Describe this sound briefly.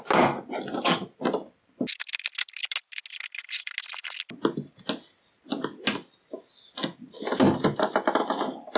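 Clear plastic blister packaging crackling and knocking as it is handled and its tape is picked off: irregular crinkles, taps and thunks.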